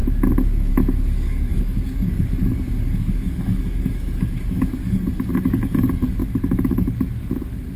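Jeep Wrangler JK's 3.8-litre V6 running low and steady as the Jeep crawls over a rough dirt trail, with bursts of rattling and knocking from the body and loose gear over bumps, heard through a dash-mounted camera.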